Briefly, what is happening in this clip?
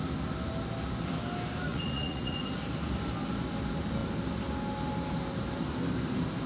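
Steady running noise of a Manila LRT Line 2 light-rail train heard from inside the passenger car: wheels rumbling on the rails, with a faint whine that drifts slowly in pitch.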